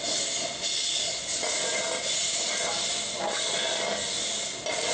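Steam tank locomotive No. 473, an LB&SCR E4, moving slowly through the yard with a steady hiss of steam that swells and fades.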